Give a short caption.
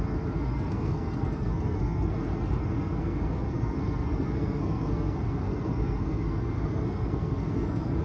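Steady in-flight cabin noise of an Airbus A220-300: a deep, even rush of air and engine noise, with a faint steady whine above it.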